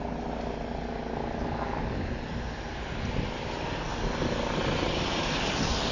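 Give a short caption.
Police helicopter flying overhead.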